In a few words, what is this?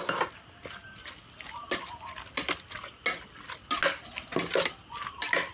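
spoon and pot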